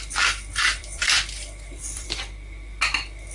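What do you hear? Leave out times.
Hand pepper mill grinding.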